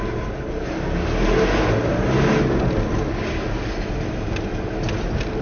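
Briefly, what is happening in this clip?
Car pulling away from standstill and accelerating through the gears, heard from inside the cabin.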